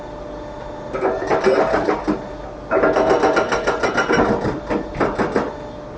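Hydraulic rock breaker hammer on a fixed pedestal boom, with a steady hum under it and two bursts of rapid rattling blows. The first burst comes about one and a half seconds in and lasts about a second. The longer second burst stops shortly before the end.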